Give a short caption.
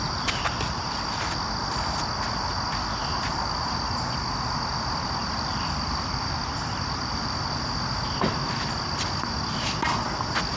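Tennis balls from a ball machine bouncing on a hard court and struck with a racket on backhand strokes.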